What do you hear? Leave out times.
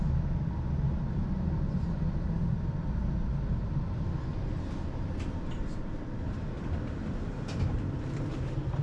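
Tram at a street-level stop: a steady low rumble with a faint even hum and a few light clicks.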